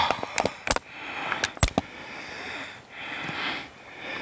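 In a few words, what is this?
breathing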